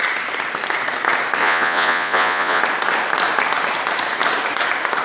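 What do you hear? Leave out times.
Audience applauding in a hall.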